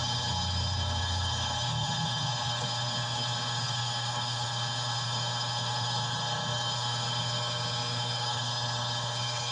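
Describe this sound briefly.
Electric motor and hydraulic pump of a Showa power trim and tilt unit on a Yamaha 150 outboard, running steadily with an even hum while it tilts the engine up very slowly.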